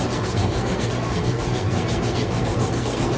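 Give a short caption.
Marker scribbling on paper, rapid back-and-forth colouring strokes that rub and scratch continuously.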